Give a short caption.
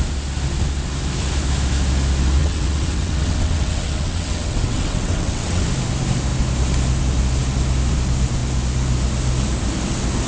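Interceptor 48 pilot boat under way at speed: a steady low drone of its diesel engines under the rush of wake water and wind on the microphone.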